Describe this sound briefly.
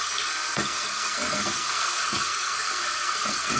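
Water running continuously through a toilet's tank fill valve, hissing and splashing from the refill tube into the overflow tube: the toilet keeps running, the sign of a fill valve that won't shut off and needs replacing.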